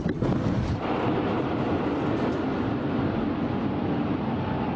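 The drawn-out roar of a large bomb explosion, with a few sharp cracks in the first half second and then a steady, dense rumble.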